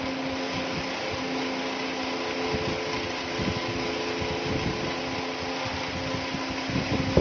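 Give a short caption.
Electric pedestal fan running with a steady whir and hum, while paper kites and their paper wrapping are handled, giving scattered soft bumps and rustles.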